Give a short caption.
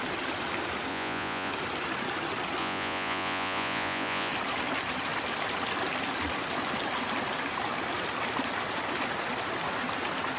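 Small mountain creek flowing over rocks: a steady, unbroken rush of running water.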